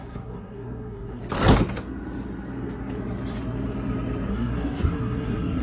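Refrigerator door pulled open about a second in, a short loud sound as the door seal lets go, followed by the refrigerator's steady low hum, with a small click near the end.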